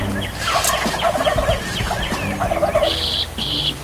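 Wild turkey gobblers gobbling several times in answer to a hunter's owl hooter call, a tube call blown to imitate an owl's hoot: shock gobbles from toms roused by the owl call. Small birds chirp throughout.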